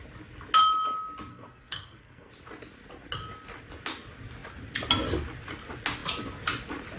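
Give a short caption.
Two people eating with metal spoons: irregular chewing, smacking and slurping.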